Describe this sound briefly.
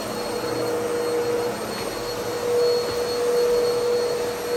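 Bagless upright vacuum cleaner running steadily with a high motor whine as it is pushed back and forth over a rug sucking up fluff, with a few short clicks and knocks along the way.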